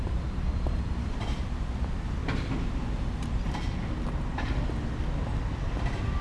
Alexanderplatz, Mitte, Berlin, Germany - walking, construction site
Sonopoetic paths Berlin
4 September 2015